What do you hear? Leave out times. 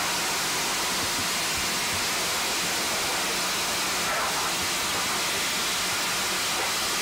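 Steam locomotive letting off steam: a loud, steady hiss.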